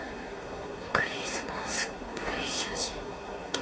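A young woman whispering softly to herself, two short breathy phrases in the middle, over near-silent room tone.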